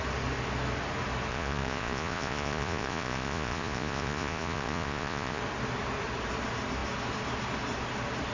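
Colored pencil scratching across sketchbook paper in rapid short shading strokes, coming in two busier spells.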